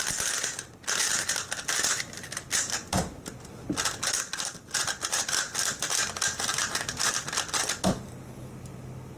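GAN 356 Air UM speedcube being turned at speed: dense runs of quick plastic clicking and clacking for about eight seconds, broken by brief pauses. It ends with one louder knock, after which it goes quiet.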